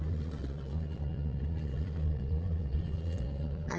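Car driving, heard from inside the cabin: a steady low rumble of engine and road noise, with a faint whine slowly rising in pitch in the second half.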